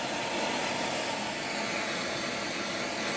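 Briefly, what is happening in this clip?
MAP gas hand torch burning with a steady hiss, its flame heating a brass shutoff valve and copper pipe joint before soldering.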